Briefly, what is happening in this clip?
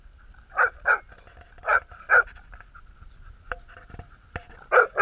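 Dogs barking while playing: short sharp barks, mostly in quick pairs.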